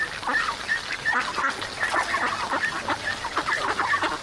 Paseo de la Senda, Griñón, Madrid, España - Tarde en el parque del río con patos
Domingo tarde en un parque muy chulo de Griñón donde hay un pequeño río donde viven patos. Los sonidos de aves que se escuchan son Ánade Real (Anas platyrhynchos). Hay de todas la edades, adultos, medianos y también patitos pequeños con sus mamás. Suele pasar mucha gente por la zona a darles de comer y suelen ponerse nerviosos cuando eso ocurre, deseando coger un trocito de comida. Cerca de nosotros había unos patitos adolescentes pidiéndonos comida. También se puede escuchar el sonido de los pequeños escalones en el río que hacen pequeñas cascadas, y una fuente grande con una tinaja de donde sale agua en cascada. La gente pasar... los niños emocionados con los patitos...